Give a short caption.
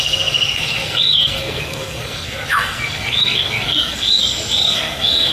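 Several birds chirping and calling.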